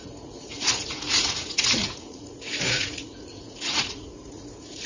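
Soft rustling and squishing of cabbage leaves being handled and pressed into a pot of water, a few faint rustles about a second apart.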